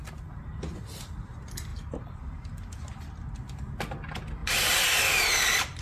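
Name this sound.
electric screwdriver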